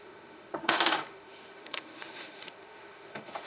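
A cooking utensil clanks against a frying pan about half a second in, with a short metallic ring, followed by a few lighter clicks and knocks of utensil on pan.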